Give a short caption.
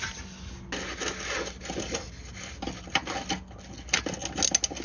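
Ratchet and socket tightening a new glow plug into a Duramax diesel's cylinder head.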